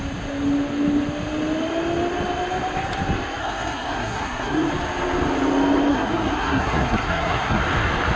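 Dualtron Thunder electric scooter's hub motors whining under acceleration, the whine rising steadily in pitch as speed climbs, over a low rumble of tyres and wind on the microphone.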